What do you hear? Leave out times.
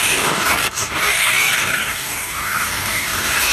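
Radio-controlled Axial Wraith rock crawler's electric motor and gears whining as it drives over rock.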